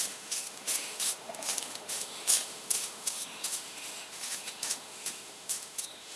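Campfire crackling, with irregular sharp pops and snaps several times a second.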